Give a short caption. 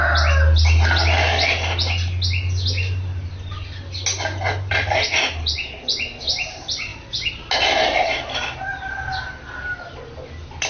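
Birds chirping over and over in quick short notes, with longer calls that sound like a rooster crowing.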